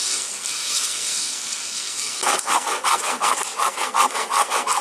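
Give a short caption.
Hand saw cutting through a fallen, mossy log with quick back-and-forth strokes.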